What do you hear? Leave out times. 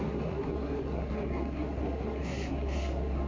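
Diesel semi-truck running as it slowly pulls a belly-dump trailer that is dropping hot asphalt through its bottom gates.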